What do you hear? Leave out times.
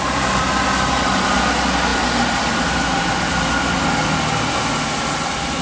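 Chiltern Railways diesel multiple unit passing on the main-line tracks: its diesel engines run under a steady rush of wheel and rail noise.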